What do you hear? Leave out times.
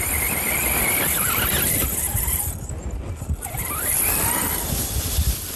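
Electric motor and gears of an RC crawler whining, the pitch gliding up and down as the throttle is worked.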